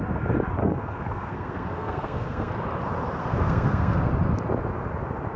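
Sikorsky S-64 Skycrane firefighting helicopter hovering with its snorkel lowered to take on water: steady heavy rotor and turbine noise, swelling slightly about four seconds in.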